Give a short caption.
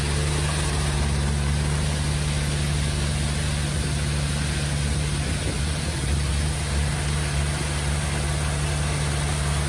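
Komatsu D20P bulldozer's diesel engine running steadily at one pitch, its low drone easing briefly a couple of times.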